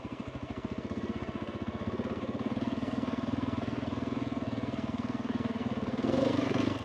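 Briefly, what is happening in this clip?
Single-cylinder engine of a 2021 Husqvarna 701 supermoto with a Wings exhaust, running at low revs while riding a dirt trail, its separate firing pulses clearly heard.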